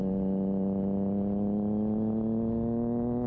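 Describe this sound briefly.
Sport motorcycle engine under hard load, heard from a camera mounted on the bike.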